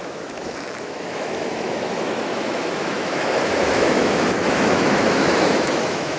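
Sea surf: a wave rushing in and washing up the shore, the noise of the water swelling to a peak in the middle and fading away near the end.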